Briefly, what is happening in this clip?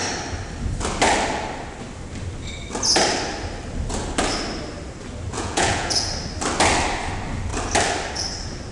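Squash rally.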